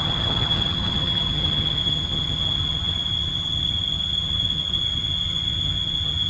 USA, Virginia, Washington DC, Electric power transformer, Buzz, Road traffic, Binaural